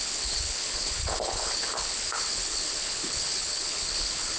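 Steady, high-pitched chorus of insects in the grass and trees, with a few faint short sounds between about one and two and a half seconds in.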